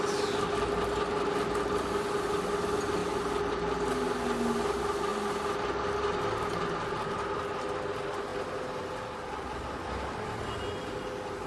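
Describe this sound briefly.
Veneer glue spreader machine running: its drive motor and rollers make a steady mechanical hum with a constant held tone and no breaks.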